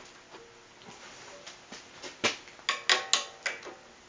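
A steel wrench clinking against the bead roller's pressure-adjusting bolt and frame as the roller pressure is tightened. About six sharp, ringing metal clinks come quickly in the second half.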